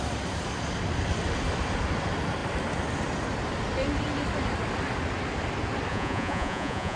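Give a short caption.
Steady city road traffic noise, cars passing on a wide road, swelling a little now and then as vehicles go by.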